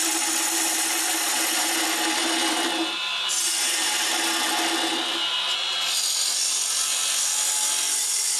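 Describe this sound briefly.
Turning gouge cutting into a spinning figured maple bowl on a wood lathe: a continuous hissing shear of wood as shavings peel off. There are a few brief breaks where the tool lifts off.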